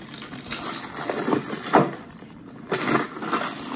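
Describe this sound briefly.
Stiff plastic laminating pouches being handled.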